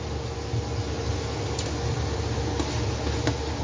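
A steady low mechanical hum with a faint steady tone above it. A few light clicks come from a metal spoon against a saucepan as garlic powder is worked into barbecue sauce.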